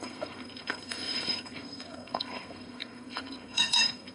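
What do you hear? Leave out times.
Close-miked chewing and small mouth and utensil clicks of people eating.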